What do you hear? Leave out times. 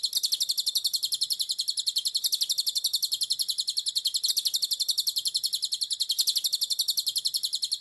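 Recorded songbird masteran combining the 'kunti' call with Eurasian tree sparrows fighting: fast, pulsed trills.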